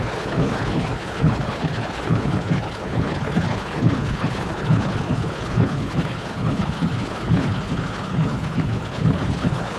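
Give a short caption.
Heavy rain pelting a car's roof and windshield, heard from inside the cabin: a dense, steady patter, strongest in the low range.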